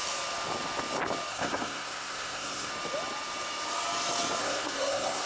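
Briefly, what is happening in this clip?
Outdoor ambience: a steady hiss.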